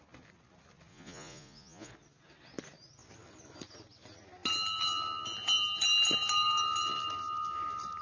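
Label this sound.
bell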